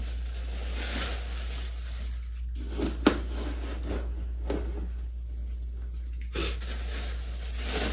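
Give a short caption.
Plastic litter scoop digging and sifting through granular cat litter, the granules rustling and pouring off it, with the thin plastic bag crinkling as clumps are tipped in. A few sharp knocks of the scoop stand out.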